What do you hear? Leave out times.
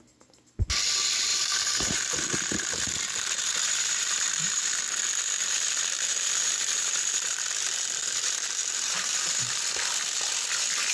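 Battery-powered Thomas & Friends toy train engines running on plastic track.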